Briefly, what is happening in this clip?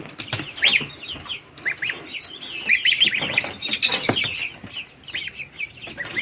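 Goslings peeping in many short high calls while they peck and tug at a bunch of dill, with rustling and small pecking clicks in the dill and wood-shaving litter.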